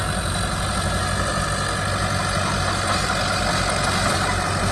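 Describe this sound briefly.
Heavy diesel earthmoving machinery running steadily, with light clicks and clanks scattered through.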